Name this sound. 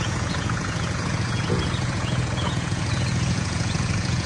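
stream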